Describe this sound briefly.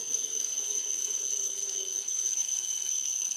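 E7 series Shinkansen train pulling into the platform and braking.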